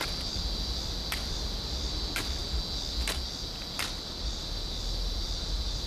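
A knife cutting small twigs off a green stick, giving sharp clicks about once a second that stop about four seconds in. Under them is a steady high insect drone and wind rumbling on the microphone.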